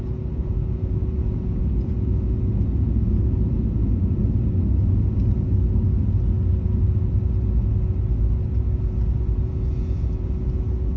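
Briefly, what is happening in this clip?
Cabin noise of an Airbus A321neo taxiing, heard from a window seat over the wing: a steady low rumble from its Pratt & Whitney geared turbofan engines at taxi power and the rolling aircraft.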